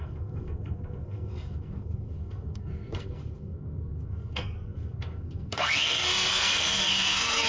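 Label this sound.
power saw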